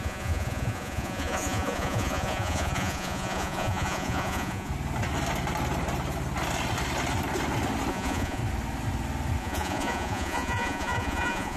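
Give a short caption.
IHI IS-010A mini excavator's two-cylinder Isuzu S2K70C diesel running with a steady low chug while the boom and arm are worked.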